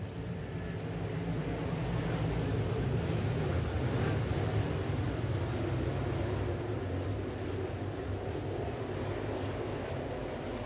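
Dirt late model race cars with 604 crate small-block V8 engines running on the track. The engine noise swells to its loudest about three to five seconds in, then eases off.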